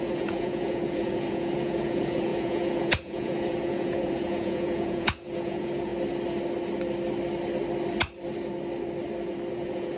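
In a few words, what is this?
hammer on chisel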